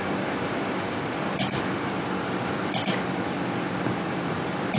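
Computer mouse button clicked three times, each a quick double tick of press and release, over a near-silent room.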